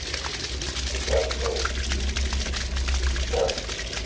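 Water gushing in a heavy, steady stream out of an open PVC drain pipe and splashing onto the ground, with a low rumble underneath: the drain's backed-up water rushing out once the hydro jetter has broken through the blockage.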